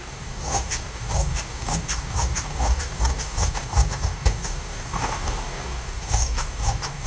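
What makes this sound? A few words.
scissors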